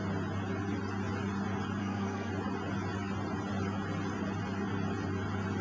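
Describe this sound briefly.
Motorboat engine running steadily under way, its low hum under a steady rushing noise.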